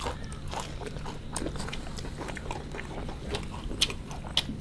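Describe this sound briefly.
Crunching and chewing of crisp deep-fried snacks: a run of sharp, irregularly spaced crunches with softer chewing between them.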